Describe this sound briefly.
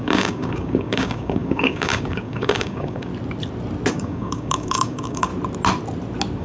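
Close-miked biting and chewing of tanghulu, candied hawthorn berries on a skewer: the hard sugar shell cracks in irregular sharp crunches, with chewing between them.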